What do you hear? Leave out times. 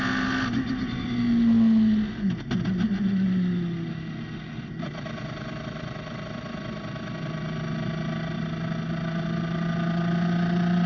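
Radical SR3 race car engine under hard acceleration.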